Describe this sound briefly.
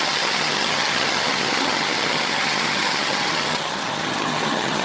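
Passenger train hauled by a MÁV V43 electric locomotive passing close by: a loud, steady rushing rumble of the train on the rails.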